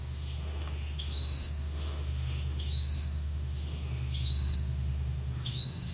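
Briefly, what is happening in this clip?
Outdoor animal chorus.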